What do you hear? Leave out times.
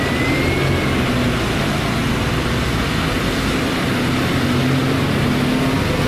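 Double-decker bus engines running as the buses move in and out of the stands, with tyre noise from the wet road.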